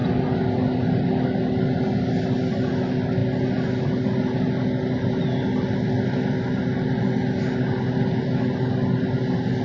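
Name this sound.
machine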